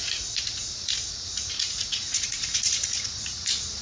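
A pair of dice clicking together in a hand, faint, irregular small clicks as the thrower handles and sets them before a throw.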